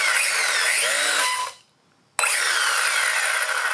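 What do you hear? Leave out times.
Brushless motor and drivetrain of a Carson Virus 6S 1:8 RC buggy revved in four short throttle bursts, each a loud rising and falling whine that starts and stops sharply.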